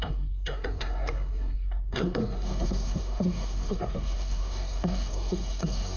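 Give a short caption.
No-rinse coil cleaner sprayed onto a dirty evaporator coil, hissing in long bursts that stop and start several times.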